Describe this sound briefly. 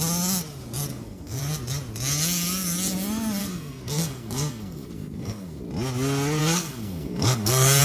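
1/5-scale Maverick Blackout MT RC truck's two-stroke petrol engine with a DDM Racing tuned pipe, revving up and down over and over as it is driven.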